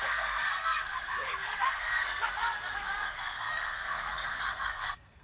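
Many voices laughing at once, a dense laugh track of overlapping chuckles and giggles, which stops about four and a half seconds in.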